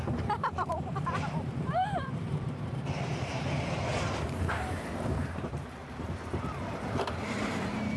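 Steady, loud rumble of a small steel roller coaster heard from a car on board, with riders' short yells in the first two seconds.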